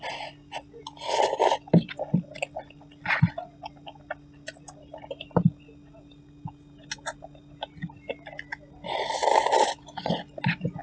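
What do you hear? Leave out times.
Close-up sounds of someone eating cup noodles.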